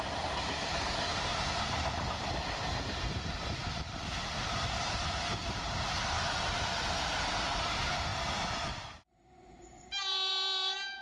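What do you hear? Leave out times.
Container freight train passing close by: a steady loud rumble and rattle of the wagons rolling over the track.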